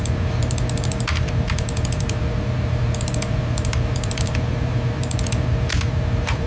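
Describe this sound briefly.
Computer keyboard typing in short quick bursts, with single sharper clicks between them, over a steady low hum with two faint tones.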